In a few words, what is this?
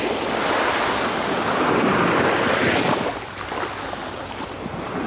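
ocean waves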